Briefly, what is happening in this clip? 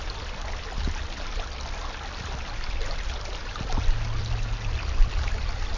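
Shallow creek water running and trickling over rocks, a steady rushing hiss. Low wind rumble buffets the recorder's microphone.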